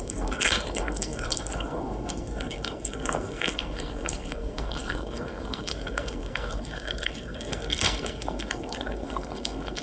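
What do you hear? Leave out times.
Norwich terrier gnawing and chewing a bully stick: quiet, continuous chewing broken by a handful of sharp cracks as her teeth bite into the stick.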